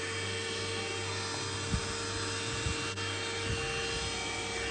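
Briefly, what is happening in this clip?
Handheld 12 V car vacuum cleaner running on mains power through a cigarette lighter socket adapter: a steady motor whine.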